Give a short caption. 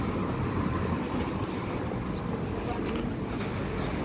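Car running slowly through a car park: a steady engine hum and tyre and road noise, the engine tone rising and falling a little.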